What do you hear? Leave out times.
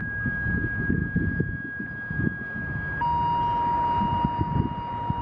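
Radio activation tones for outdoor warning sirens, sent as two-tone sequential pages.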